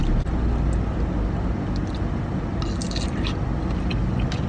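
A person chewing a mouthful of oden pieces, with short scattered clicks, over a low steady hum.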